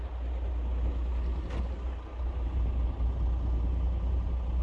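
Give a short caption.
Heavy diesel earthmoving machinery running, a steady deep engine drone throughout.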